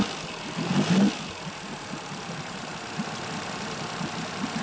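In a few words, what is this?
outboard motor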